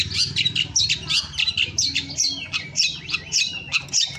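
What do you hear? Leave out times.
Caged songbird singing a fast, varied run of chirps and whistles.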